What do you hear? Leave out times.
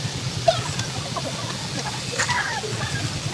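A steady low hum with faint bird calls.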